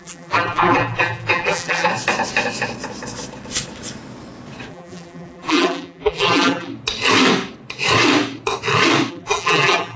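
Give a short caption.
A coarse hand file rasping across the rusty steel jaw of a pincer.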